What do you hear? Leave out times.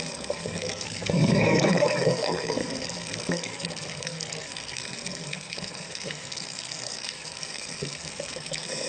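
Scuba diver's exhaled breath bubbling out of the regulator, heard underwater.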